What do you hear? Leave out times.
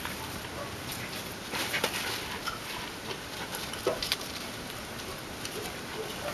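A puppy's paws scuffling and scratching in dry sandy dirt, as faint scattered scrapes and small clicks.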